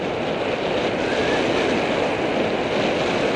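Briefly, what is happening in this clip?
Wind rushing over a bike-mounted action camera's microphone, mixed with tyre and trail noise from a mountain bike riding dirt singletrack. It swells.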